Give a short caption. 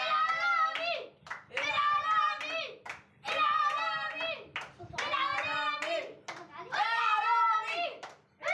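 A group of boys chanting in short repeated phrases, one after another with brief gaps, while clapping their hands.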